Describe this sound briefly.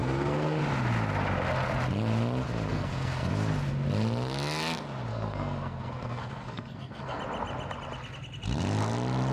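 A classic coupe's engine being revved hard and let off over and over as the car spins in tight circles on loose dirt, with its driven wheels spinning and scrabbling.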